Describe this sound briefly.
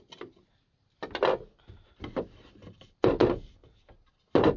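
Knife point twisting and scraping into the bottom of a bamboo cup, boring small holes: irregular scratchy rasps and clicks of steel on bamboo.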